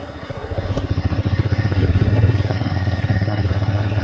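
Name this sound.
vehicle engine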